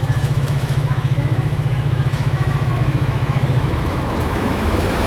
紅頭村, Ponso no Tao - A group of elderly chat
Small village, Next to the bus stop, A group of elderly chat dialogue, Traffic Sound
Zoom H2n MS +XY